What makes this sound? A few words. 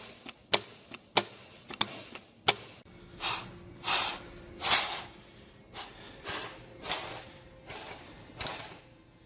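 compressor unloader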